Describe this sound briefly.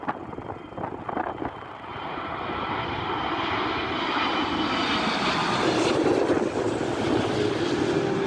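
Boeing 777-300ER's twin GE90-115B turbofans on landing approach, passing low overhead.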